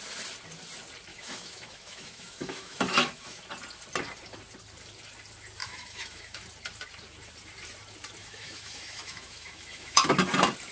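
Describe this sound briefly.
Kitchen work: stirring, with a few sharp knocks and clinks of utensils on cookware and a light sizzle at times.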